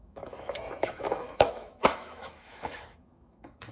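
Plastic food packaging being handled and opened: crinkling and rustling with a few sharp clicks, dying down about three seconds in.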